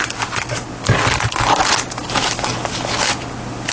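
Clear plastic stamp and die packages crinkling and rustling as they are handled and shuffled across a desk, in a run of short irregular crackles.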